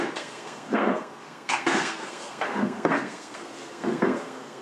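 A handful of short knocks and rustles, about one a second.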